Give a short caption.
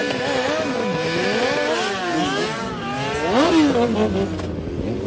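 Sport motorcycle engines revving up and down again and again.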